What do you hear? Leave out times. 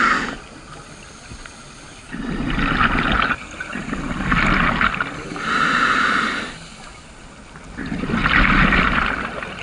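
Scuba diver breathing through a regulator underwater.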